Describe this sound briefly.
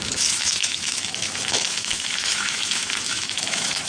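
Skewered starch sausages frying in a little oil in a cast-iron sausage pan: a steady sizzle with frequent sharp crackles and pops.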